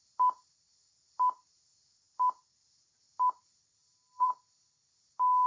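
Radio Rossii's hourly time signal played through an FM radio: five short beeps at one pitch, a second apart, then a longer sixth beep marking the top of the hour, over faint reception hiss.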